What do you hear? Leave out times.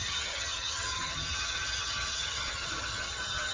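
Electric angle grinder with a thin disc cutting into the steel tube of a truck's rear axle housing: a steady motor whine over a dense grinding hiss.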